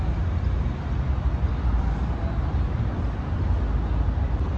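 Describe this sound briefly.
Steady city road-traffic rumble.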